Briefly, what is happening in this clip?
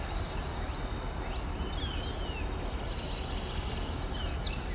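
Diesel locomotive idling with a steady low rumble.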